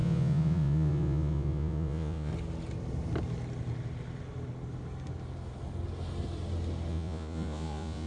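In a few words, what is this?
boat engine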